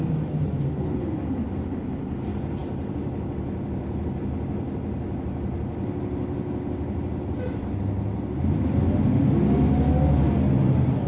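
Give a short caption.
Cummins ISM diesel engine of a 2007 New Flyer D60LFR articulated bus, heard from inside the cabin.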